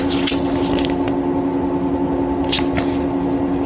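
Pages of a photo book being handled and turned: three short, crisp paper clicks, two close together within the first second and one nearly three seconds in, over a faint steady hum.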